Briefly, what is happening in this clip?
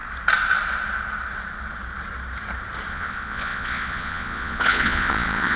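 Ice hockey play near the net: skate blades scraping and carving on the ice.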